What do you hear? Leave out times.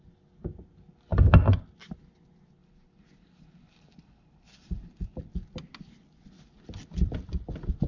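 Cast-iron parts of a Farmall H hydraulic pump knocking and clunking as a housing section is worked onto the pump body by hand, on a wooden block.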